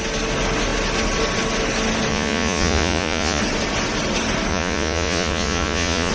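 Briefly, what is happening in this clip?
Cardboard baler running: a steady machine noise with a constant hum.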